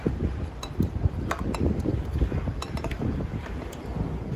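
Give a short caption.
Stainless steel muddler crushing lychees in a stainless steel cocktail shaker.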